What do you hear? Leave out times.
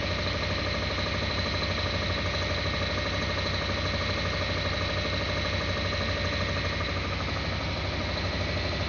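HCCI (homogeneous charge compression ignition) engine running steadily on raw biomass-gasifier producer gas: a fast, even pulsing with steady high whining tones over it.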